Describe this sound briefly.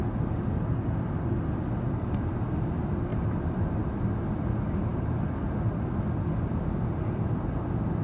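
Steady cabin drone inside an Airbus A380-800 in flight: the low hum of its Engine Alliance GP7200 turbofans mixed with airflow rush, heard from a window seat on the upper deck.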